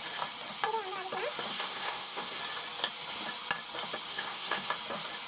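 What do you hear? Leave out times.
Chopped tomatoes and spices sizzling in hot oil in a pot, with a spoon stirring and clicking against the metal.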